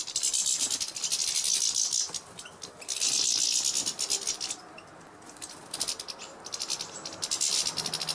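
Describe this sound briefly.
A flock of European goldfinches at a seed feeder: several separate bursts of high twittering and wing fluttering, with quieter stretches between them.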